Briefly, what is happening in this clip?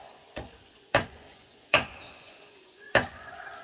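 Machete chopping and splitting bamboo on a wooden block: irregular sharp knocks.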